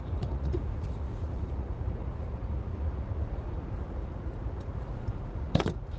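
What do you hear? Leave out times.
Steady low outdoor rumble with faint light ticks of string being handled.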